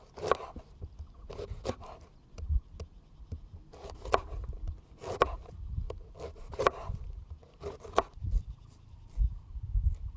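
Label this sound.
knocks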